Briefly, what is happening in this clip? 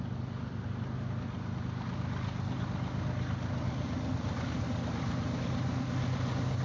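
BNSF GE diesel-electric locomotives (an ET44C4 leading two ES44C4s) approaching and passing under power.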